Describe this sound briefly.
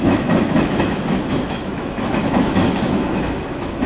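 Electric commuter train running along the platform, its wheels clicking over rail joints.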